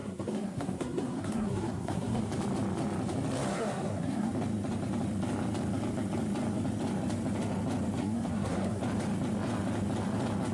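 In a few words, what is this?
motorcycle engine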